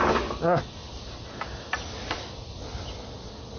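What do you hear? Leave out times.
Strips of oak tongue-and-groove flooring clacking against each other as they are picked up and handled, a few sharp wooden knocks with quiet gaps between.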